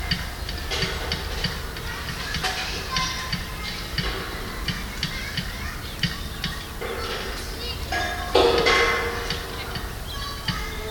Goetlijfstraat, Den Haag, Nederland - Buitenplaats Oostduin
General atmosphere with kids and construction work.
Binaural recording.